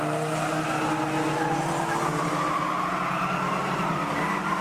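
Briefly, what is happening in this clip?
A pack of banger-racing saloon cars running together around an oval track, several engines revving and overlapping at once, with tyres squealing and skidding through the corners.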